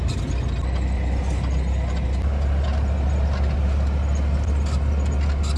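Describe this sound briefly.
Steady engine drone and road noise inside the cab of a moving vehicle at cruising speed, with scattered light rattles.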